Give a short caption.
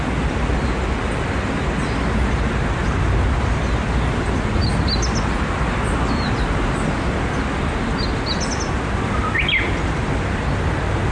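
Small birds chirping now and then outdoors.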